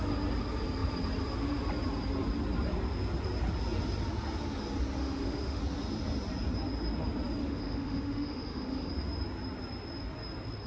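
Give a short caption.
Paris Métro MP73 rubber-tyred train running, heard from the driver's cab: a steady low rumble of the running gear with a thin high whine.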